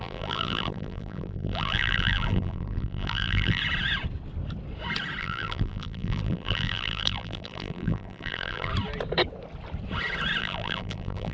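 Fishing reel working against a hooked fish in repeated whirring bursts, each about a second long and about every second and a half, over a steady rumble of wind and water.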